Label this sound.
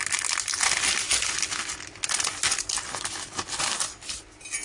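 plastic packaging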